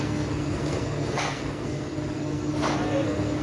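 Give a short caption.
Shoe-factory machinery running with a steady hum.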